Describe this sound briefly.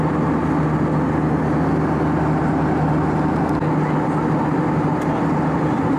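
Steady cabin noise of an Airbus A320-232 at cruise altitude: its IAE V2500 turbofan engines and the rush of airflow past the fuselage, with a few steady low hums running through it.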